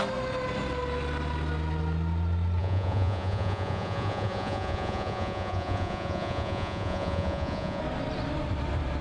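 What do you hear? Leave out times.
Fire engine siren winding down in one long, slowly falling wail as the truck drives off.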